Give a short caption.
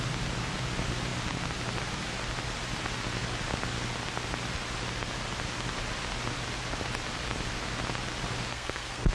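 Explosion roar on an old film soundtrack, standing for the atomic bomb blast.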